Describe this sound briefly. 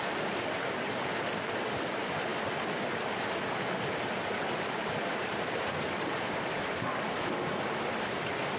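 Shallow mountain river rushing over a small rocky cascade.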